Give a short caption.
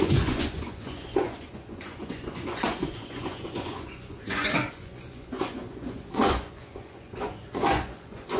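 Cardboard laptop box being handled and picked open at its taped end: scattered scrapes, taps and rustles of cardboard and plastic.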